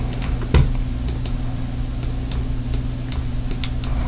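Computer mouse clicks: about ten scattered single clicks, the loudest about three quarters of a second in, over a faint steady low hum.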